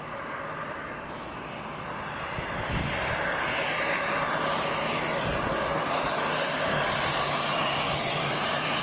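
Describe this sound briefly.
Fokker 50 twin-turboprop airliner on approach and passing close by to land.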